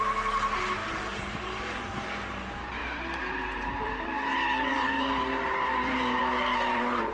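BMW cars drifting: tyres screeching in a sustained squeal over engines held at high revs. The sound dips briefly near the end, then a new squeal starts.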